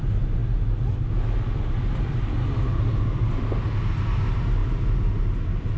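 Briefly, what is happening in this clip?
Inside the cabin of a moving car: a steady low rumble of engine and road noise while driving.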